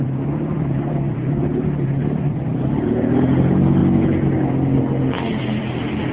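Kymco MXU 300 ATV's single-cylinder engine running as it drifts, the revs climbing and falling again around the middle. A steady hiss comes in about four and a half seconds in.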